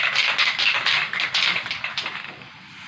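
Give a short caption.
Aerosol spray-paint can hissing in repeated bursts, some short puffs and some longer blasts.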